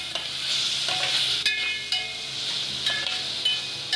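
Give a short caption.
A metal spoon stirring and scraping shredded cabbage and carrots in a metal pot, with frequent short metallic clinks against the pot, over a steady sizzle of the vegetables frying.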